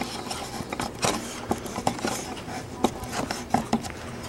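Dog licking ice cream from a bowl: irregular sharp clicks and knocks of tongue and teeth against the bowl, the loudest about a second in.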